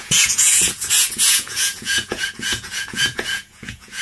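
Hand balloon pump inflating a long modeling balloon: a quick series of air-pushing strokes, each a rasping rush of air with a faint whistle, strongest at the start.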